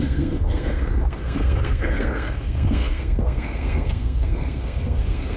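A person walking on a paved lane, with faint irregular footsteps and breathing over a low wind rumble on the microphone. The sound drops out briefly at an edit near the end.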